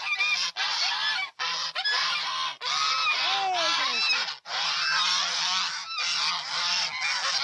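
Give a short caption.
A flock of domestic geese honking.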